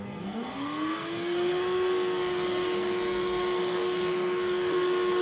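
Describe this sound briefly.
An electric power tool's motor runs briefly. After a short gap, a motor spins up.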